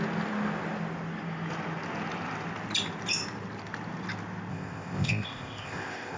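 A baby monkey gives a few short, high-pitched squeaks over a steady low hum.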